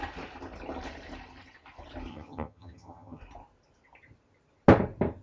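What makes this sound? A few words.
pouring water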